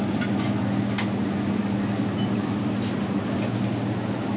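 Steady low electric hum of refrigerated display shelving and shop ventilation, with a few faint clicks.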